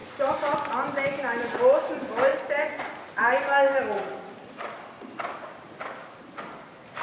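A horse's hoofbeats on the sand footing of an indoor riding arena, an even stride rhythm of soft strikes about every half second that is clearest in the second half. A person's voice sounds over it in the first half.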